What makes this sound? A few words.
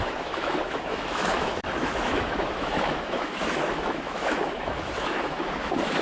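wading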